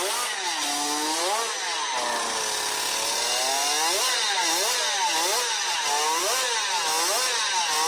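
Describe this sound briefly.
Suzuki RP68 50cc racing motorcycle's twin-cylinder two-stroke engine being revved hard on the stand, the throttle blipped up and down again and again.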